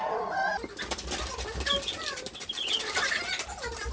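Cocker spaniel puppies whining and squeaking, a drawn-out whine in the first second, then short high squeaks over a busy rustle and scrabble of paws and the fabric play pen as they are lifted in.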